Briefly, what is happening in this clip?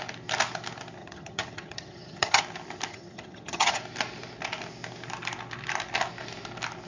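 Plastic Rubik's Cube being twisted by hand, its layers clacking as they turn.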